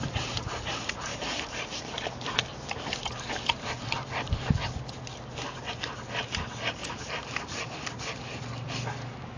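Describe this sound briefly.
A husky licking an Orapup tongue cleaner.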